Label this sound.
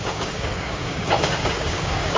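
diesel railcar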